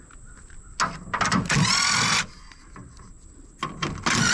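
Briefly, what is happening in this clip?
Metal parts of an air-conditioning unit being worked apart by hand: a string of clanks, knocks and rattles.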